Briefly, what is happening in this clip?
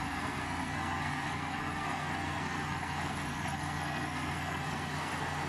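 Shantui crawler bulldozer's diesel engine running steadily as the dozer pushes a pile of soil with its blade.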